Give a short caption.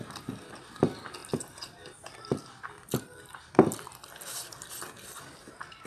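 Close-miked eating sounds: a mouthful of jengkol and rice chewed with closed lips while fingers work rice on a plate. Scattered sharp clicks and smacks.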